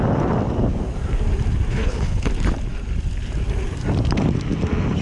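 Wind buffeting the microphone of a chest-mounted action camera on a mountain bike ridden fast down a dirt trail, with the tyres rolling on dirt. A few short knocks and rattles from the bike come through in the middle.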